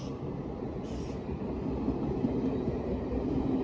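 Passenger train pulling out of a station platform: a steady low rumble of the coaches rolling, growing a little louder about halfway through, with a brief hiss about a second in.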